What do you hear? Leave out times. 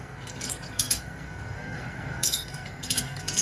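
Flat metal blade blanks and offcuts clinking and scraping against one another as they are handled and sorted in a pile, in short irregular clusters of clinks over a faint steady hum.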